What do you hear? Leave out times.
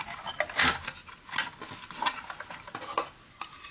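Hard plastic tiers of a coffee pod carousel being handled and fitted together: irregular clicks, clacks and light rattling in short bursts with brief pauses between them.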